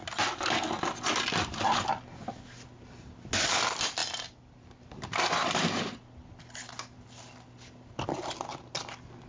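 Plastic shell of a VHS head-cleaner cassette being broken apart by hand: a run of irregular cracks, crunches and clatters of hard plastic pieces, the loudest crunch about three and a half seconds in.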